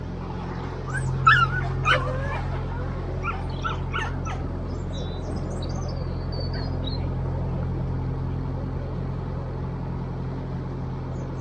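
Narrowboat's diesel engine running steadily. Two sharp animal calls come about one and a half seconds in, followed by a few fainter calls and some high bird chirps.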